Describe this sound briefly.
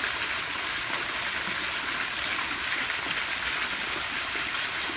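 Garden fountain jets splashing steadily into a pond: an even, continuous rush of falling water.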